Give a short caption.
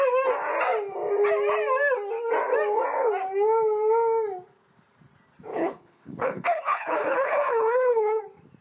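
Alaskan malamutes howling.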